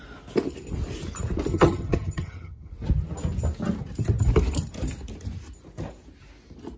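Irregular knocks and scuffles: a dog scrambling about with an empty cardboard beer box, then footsteps going down stairs, with low thumps about three and a half seconds in, and the box being picked up and handled.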